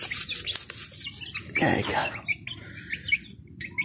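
Dry fish-food pellets rattled out of a foil packet with quick shakes in the first second or so, then birds chirping, with one louder call about two seconds in.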